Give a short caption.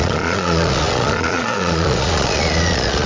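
2015 Harley-Davidson V-Rod Muscle's 1250 cc liquid-cooled, fuel-injected V-twin running through its quiet exhaust.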